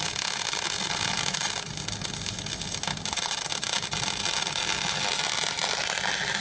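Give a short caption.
MIG welding arc crackling steadily as a bead is laid, with a steady low hum underneath. It is a test weld from a three-phase tap-switch MIG welder whose contactor has been replaced with triacs.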